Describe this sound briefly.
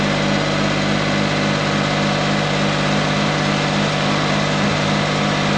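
Suzuki Kei's engine running steadily.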